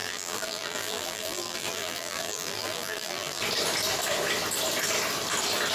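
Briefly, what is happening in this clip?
Small garden water fountain running, water spilling over stacked dishes into a shallow pool: steady trickling and splashing with many little drips.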